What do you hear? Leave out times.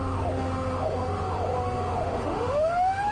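Fire truck sirens heard from inside the cab of a 2002 Pierce Lance rescue truck on an emergency response.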